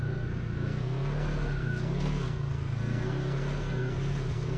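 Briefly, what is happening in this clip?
Side-by-side UTV engine running under load, its pitch rising and falling as the throttle is worked up and down.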